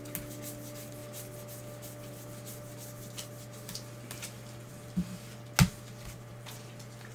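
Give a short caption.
Baseball trading cards handled and flipped through in gloved hands.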